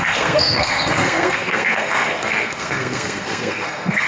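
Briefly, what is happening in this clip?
Indistinct voices in a large echoing sports hall, with sharp clicks of table tennis balls striking tables and bats scattered throughout.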